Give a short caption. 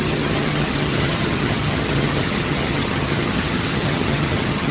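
Whitewater rapids of the Niagara River rushing loudly and steadily.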